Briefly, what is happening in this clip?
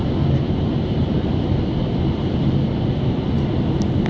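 Steady cabin noise of a Boeing 767-300 in flight, heard from a window seat over the wing: the deep, even rush of engine and airflow.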